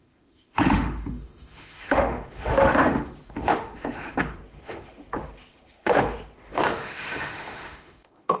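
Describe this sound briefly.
Pieces of wood knocked and handled in a workshop: an irregular run of sharp wooden taps and thuds.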